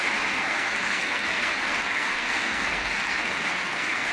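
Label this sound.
crowd applause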